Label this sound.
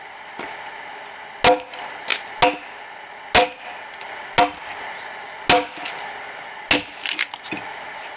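axe chopping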